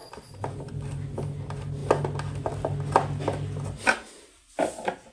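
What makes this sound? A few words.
screwdriver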